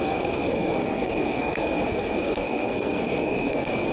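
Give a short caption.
Night insects chirring steadily in two high, unchanging tones over a steady low rushing noise, with a scattering of sharp clicks.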